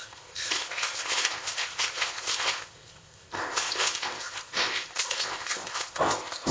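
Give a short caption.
An Oishi plastic snack packet crinkling while crunchy snacks are chewed, in bursts of crackling with short pauses between them.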